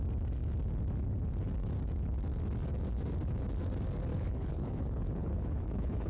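Desert trophy truck's engine running hard at speed, a steady loud engine noise with wind noise on the microphone.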